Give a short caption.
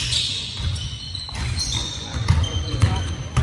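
Basketball game on a hardwood gym floor: a ball dribbling, short high squeaks of sneakers, and the voices of players and onlookers.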